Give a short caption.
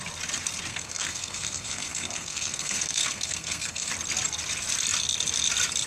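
Outdoor ambience.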